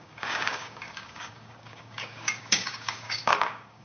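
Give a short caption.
A metal mini-basketball rim and scissors clinking and knocking against a cardboard backboard as they are handled.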